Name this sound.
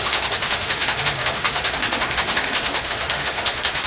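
cocktail shaker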